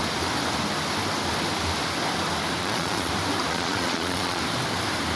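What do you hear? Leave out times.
River water rushing over a small rocky cascade and around boulders, heard close up: a steady, even wash of splashing water.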